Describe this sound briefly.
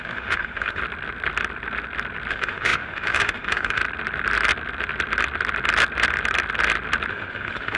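Riding noise picked up by a bicycle-mounted action camera: steady tyre and wind noise on the move.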